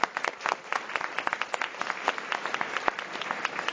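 Audience applauding: a dense patter of hand claps, with a few louder single claps close by standing out.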